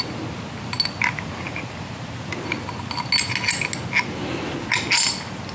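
Steel parts of a kickstart gear removal tool clinking and clicking together as they are handled, in scattered short clinks with a cluster of louder ones near the end.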